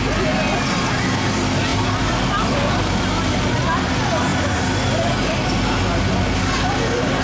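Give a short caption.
Steady low mechanical hum of a Schwarzkopf Twister fairground ride spinning, under indistinct voices of the crowd and riders.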